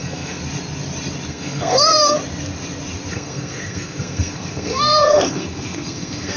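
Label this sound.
cat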